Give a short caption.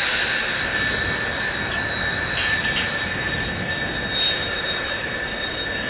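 Kawasaki T-4 trainer's twin turbofan engines running at ground idle: a steady jet hiss with a constant high whine.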